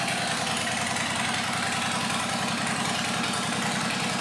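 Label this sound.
motorcycle engine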